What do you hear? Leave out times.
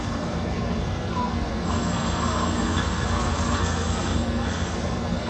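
Swiss-type (sliding headstock) CNC lathe machining under cutting oil: a steady machine hum.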